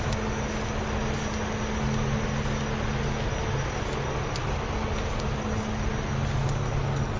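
Steady low machinery hum under a broad rushing noise, with scattered faint clicks.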